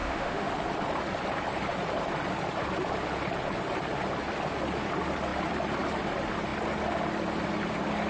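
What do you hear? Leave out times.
Shallow rocky stream running steadily and trickling over stones.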